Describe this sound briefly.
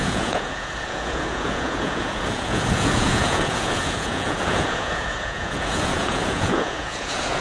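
Wind rushing over the microphone of a camera mounted on a moving motorcycle, with road and riding noise underneath.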